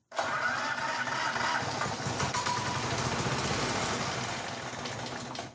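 Snapper 21-inch rotary mower's small engine starting abruptly about half a second in, running for about five seconds, then shutting off near the end. It runs a little rough with a noise that comes from a blade bent about three-quarters of an inch.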